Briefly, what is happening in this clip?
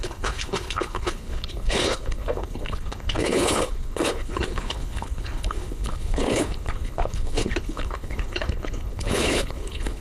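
A person slurping and chewing spicy instant noodles.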